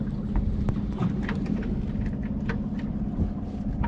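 Honda outboard engine running steadily with a low hum, with irregular light clicks and taps over it.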